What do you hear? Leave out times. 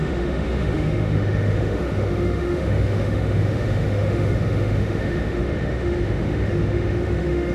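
Cargo crane machinery running steadily as it hoists a grab loaded with grain: a continuous hum with two steady whining tones, one low and one high.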